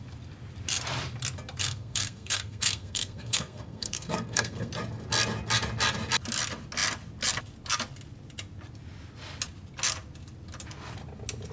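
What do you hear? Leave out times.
Hand ratchet clicking in quick runs, with short pauses, as the transmission oil pan bolts are run down snug on the first pass before torquing.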